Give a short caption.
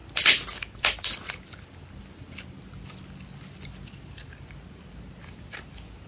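Close-up handling sounds: glossy slime squished and popping under the fingers.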